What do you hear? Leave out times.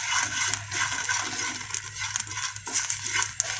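Wooden spatula stirring whole spices (panch phoron, coriander seeds, dried red chillies) as they dry-roast in a nonstick frying pan. The seeds make a quick, irregular scraping and rattling against the pan.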